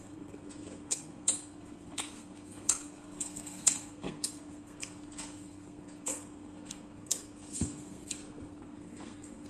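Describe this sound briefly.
Close-miked eating sounds from prawn curry with rice: irregular wet mouth smacks and chewing clicks.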